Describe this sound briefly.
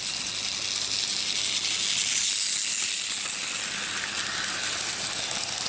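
Märklin H0 model trains running on metal M-track.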